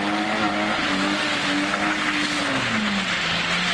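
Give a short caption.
BMW E30 with a 2.7-litre M20B27 straight-six being drifted. The engine revs rise and fall over and over while the rear tyres skid and squeal continuously.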